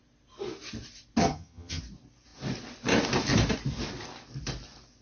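A sharp knock, then a couple of seconds of rustling and shuffling on bedding as a child climbs onto a bed and settles.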